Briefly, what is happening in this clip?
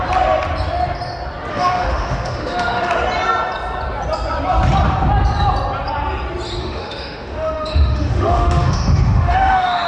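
Volleyball rally in a gymnasium: players' voices calling and shouting, with the slaps of the ball off hands and floor, echoing in the large hall.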